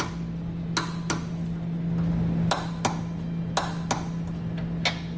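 Click-type torque wrench clicking as it reaches the set torque on the trailer hitch's half-inch mounting nuts: eight sharp metallic clicks, mostly in pairs about a third of a second apart. A steady low hum runs underneath.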